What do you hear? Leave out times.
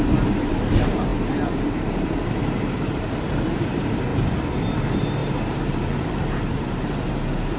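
Hong Kong double-decker electric tram running along its rails, heard from on board.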